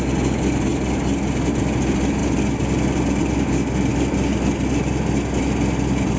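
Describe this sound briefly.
The diesel engine of a borewell rig's air compressor, just started and running steadily.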